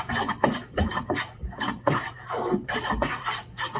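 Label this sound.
hand plane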